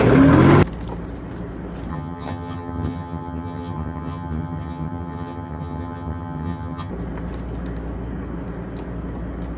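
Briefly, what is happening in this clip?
Hyundai HDF20-5S forklift running, with intermittent beeping.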